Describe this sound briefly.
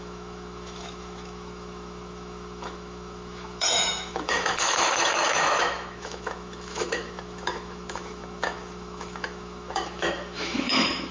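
A metal spoon and a stainless steel canning funnel clinking against glass canning jars as diced onion is spooned in.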